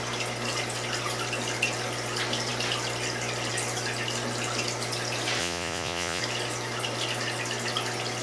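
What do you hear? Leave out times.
Saltwater aquarium water circulating: a steady, fine trickling and crackling of moving water over a constant low hum from the tank's pump.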